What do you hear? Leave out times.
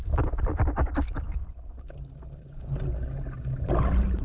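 Water rushing and gurgling around an underwater camera as a spearfisher swims, in uneven swells of noise over a low rumble.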